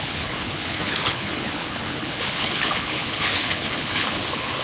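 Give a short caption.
Leaves and stems rustling and crackling as young plants are picked by hand in thick undergrowth.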